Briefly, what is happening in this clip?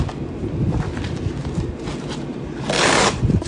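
Crinkly plastic packaging bag rustling as it is handled.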